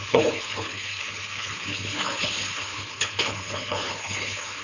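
Chicken and freshly added ground tomatoes sizzling in hot oil in an aluminium pot, stirred with a metal spoon. There is a sharp knock of the spoon on the pot about half a second in and a few light clinks a little after the middle.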